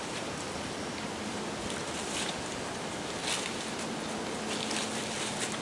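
Steady rushing outdoor noise, with short rustles of dry leaves every second or so.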